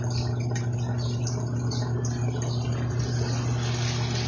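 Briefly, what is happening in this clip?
A motor running steadily with a low, even hum that does not change.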